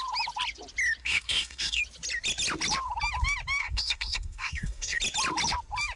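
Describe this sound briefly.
Several birds calling and singing over one another: quick rising and falling whistled notes.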